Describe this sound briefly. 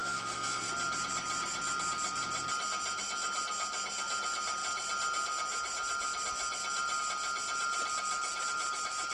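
Electric station bell ringing continuously at a railway passing point, a steady metallic ringing that does not break. Such a bell warns of an approaching train.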